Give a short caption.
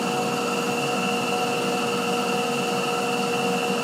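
Coltri MCH5-CNG home natural gas compressor running steadily, compressing gas during a fill toward its rated 3600 psi: an even mechanical hum with a few steady tones over a hiss.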